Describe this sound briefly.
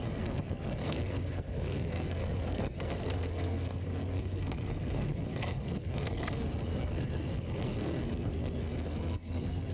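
Honda GoldWing 1500's flat-six engine running on the move, heard under heavy wind buffeting on the microphone. The loud engine note rises and falls in slow pitch glides as the throttle changes.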